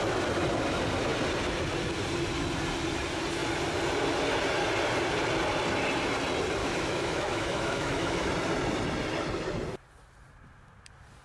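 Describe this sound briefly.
Freight train passing close by.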